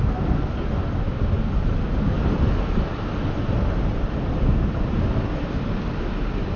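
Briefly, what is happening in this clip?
Road traffic noise on a city street, steady throughout.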